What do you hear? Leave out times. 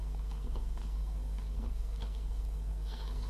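Scattered light clicking of a computer keyboard and mouse, a dozen or so irregular clicks, over a steady low electrical hum.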